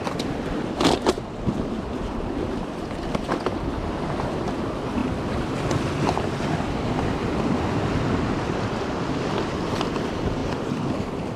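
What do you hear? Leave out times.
Sea surf washing against the rocks and wind buffeting the microphone, a steady rushing, with a few short clicks and rustles of fishing gear and a rucksack being handled and packed away.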